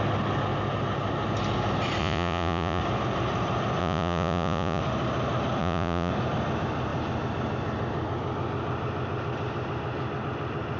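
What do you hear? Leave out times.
Diesel-electric locomotive's MTU engine running steadily under load as the locomotive pulls slowly past, hauling a train of loaded stone hopper wagons.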